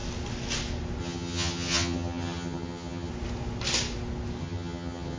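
Bible pages rustling as they are handled and turned: a handful of brief, soft rustles, the loudest a little before four seconds in, over a steady low hum.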